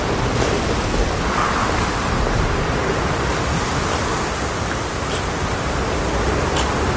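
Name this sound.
street ambience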